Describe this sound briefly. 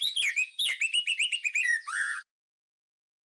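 Young male white-rumped shama (juvenile murai batu) singing.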